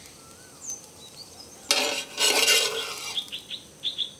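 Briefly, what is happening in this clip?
Rava rotti frying in ghee on a cast-iron tawa.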